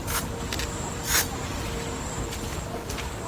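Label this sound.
garden work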